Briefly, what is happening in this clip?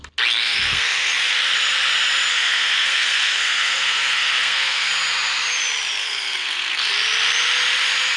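Electric grinder run along the edge of a steel mower blade in a light pass to take off a razor-fine edge, leaving a flatter edge that resists gouging.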